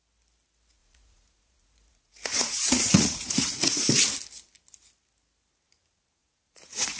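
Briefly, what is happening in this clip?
Plastic bag wrapping crinkling as spherical aerial firework shells are handled and lifted out of a cardboard box.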